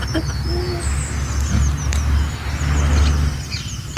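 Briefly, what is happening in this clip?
Small birds chirping and calling repeatedly in the background.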